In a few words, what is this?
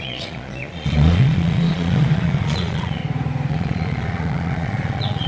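engine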